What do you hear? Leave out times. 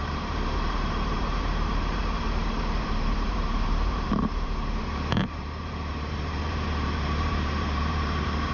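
Cessna 152's four-cylinder Lycoming engine and propeller running steadily in cruise flight, a constant drone with a steady high whine above it. There are a couple of brief clicks.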